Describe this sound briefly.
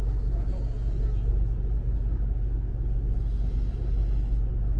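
Bangkok BTS Skytrain carriage running, heard from inside: a steady low rumble.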